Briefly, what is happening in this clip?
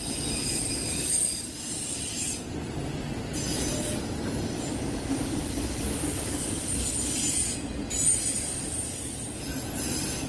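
Empty autorack freight cars rolling past close by: a steady rumble of steel wheels on rail.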